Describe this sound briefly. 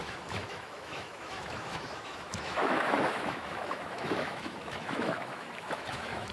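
Water splashing and sloshing as a crocodile moves through shallow river water with a hippo carcass in its jaws.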